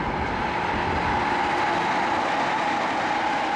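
JR electric commuter trains running past on the tracks: a steady rush of wheels on rails with a steady high tone over it, getting louder about a second in and then holding.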